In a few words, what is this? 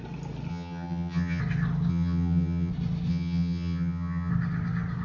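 lawn mower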